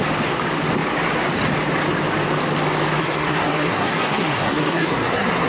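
Boat engine running at a steady low hum under a constant rush of wind and water.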